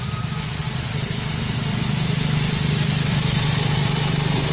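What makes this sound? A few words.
vehicle engine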